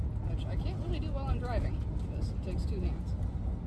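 Steady low rumble of a Roadtrek camper van's engine and road noise, heard from inside the cab while it is being driven. A woman's voice speaks briefly through the middle of it.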